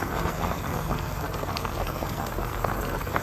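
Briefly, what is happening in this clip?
Pork and fish pieces in an aluminium pot bubbling steadily on the stove, a continuous fine crackle of a simmering braise.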